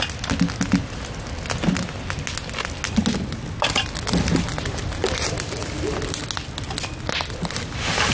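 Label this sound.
crackling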